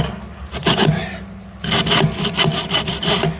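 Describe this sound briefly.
Handling clicks and rustles.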